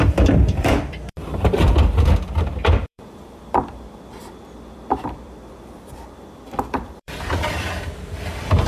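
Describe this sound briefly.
Groceries, drink cans and fruit being set down and slid into woven and clear plastic fridge storage bins.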